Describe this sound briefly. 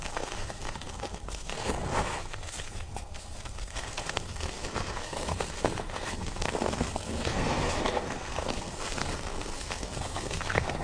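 Hands crushing and crumbling pieces of reformed gym chalk into loose powder: a continuous crackly crunching with many small snaps and the soft rustle of powder.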